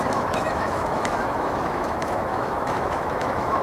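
Steady rushing outdoor noise with faint shouts from young football players and a few light taps.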